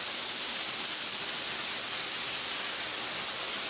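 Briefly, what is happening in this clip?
Water squirted from a squeeze bottle onto a preheated flat-top griddle, hissing steadily as it flashes to steam on contact, a sign of how hot the cooking surface is. The hiss is loud and even throughout, stronger in the high end than the low.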